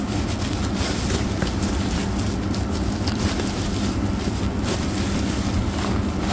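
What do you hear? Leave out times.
Plastic bubble-wrap packaging crinkling and crackling in the hands as it is handled and unwrapped, a steady stream of small sharp crackles.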